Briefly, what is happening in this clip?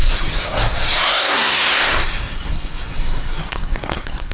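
Funke Gigant-Salut F3 sky rocket.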